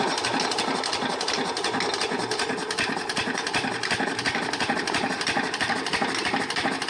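12 hp single-cylinder diesel engine running steadily with a rapid, even firing beat, belt-driving a water pump.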